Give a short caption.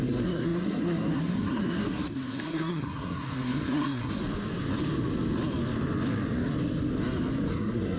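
Dirt bike engine running hard, with other off-road motorcycles in a pack around it. The revs keep rising and dropping.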